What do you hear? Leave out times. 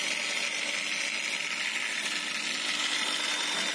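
Angle grinder with a thin cut-off disc cutting a slot along a crack in a cast aluminium alloy wheel rim, the crack being opened up for TIG welding.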